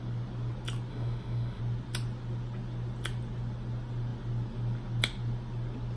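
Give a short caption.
A steady low hum throughout.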